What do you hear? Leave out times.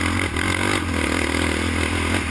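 ATV (quad bike) engine revving hard on an onboard ride over a rough dirt track, rising and easing in long pulls as the throttle opens and closes. Rattling knocks from the machine bouncing over bumps.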